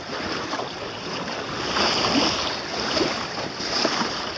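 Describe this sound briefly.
Water rushing and splashing along the hull of a small sailboat under sail, with wind buffeting the microphone.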